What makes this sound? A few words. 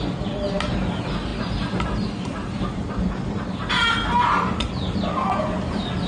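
chicken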